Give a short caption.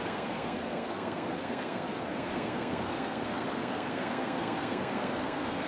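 Ocean surf breaking and washing onto a beach: a steady hiss of white water that swells and eases slowly.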